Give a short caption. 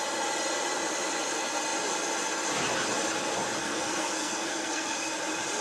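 BR Standard Class 2MT 2-6-0 steam locomotive hissing steadily with escaping steam as it moves slowly away.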